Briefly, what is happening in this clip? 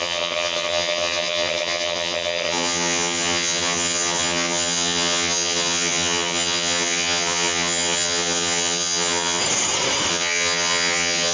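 Large military transport aircraft's engines running: a steady, dense engine noise with a thin high whine.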